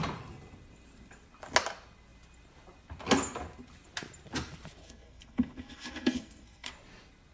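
A husky puppy clambering into an open refrigerator, knocking against its door and plastic shelves. It gives a scattered series of short knocks and clatters, about eight in all.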